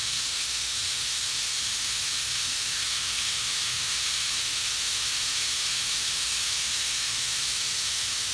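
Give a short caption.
Battered octopus tentacles deep-frying in hot oil in a pan.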